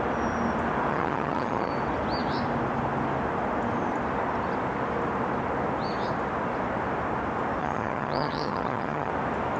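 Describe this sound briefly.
Steady distant outdoor rumble.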